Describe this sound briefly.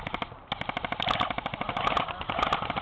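Airsoft gun firing on full auto: a long, fast string of sharp mechanical shots close by.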